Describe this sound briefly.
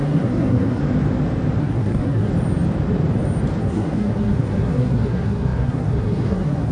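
Steady city road traffic: an even low rumble of passing vehicles.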